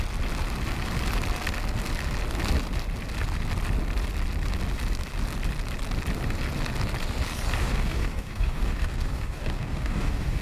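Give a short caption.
Heavy rain and wind rushing over a camera on a moving motorcycle: a loud, steady noise with a heavy low rumble of wind.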